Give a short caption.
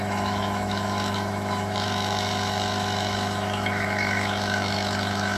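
Electric vacuum pump running with a steady, even hum, drawing down the pressure in a vacuum chamber.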